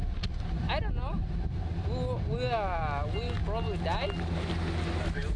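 A steady low rumble from a vehicle engine running at idle close by, with brief phrases of speech over it.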